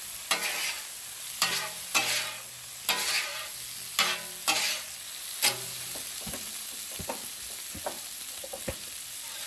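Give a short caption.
Steel spatulas scraping and clacking on a Blackstone griddle's flat steel top, turning and piling shrimp, over a steady sizzle of shrimp frying in butter. The strokes come in irregular runs.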